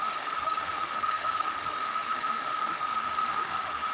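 Steady background noise: an even hiss with a faint, constant high whine running through it.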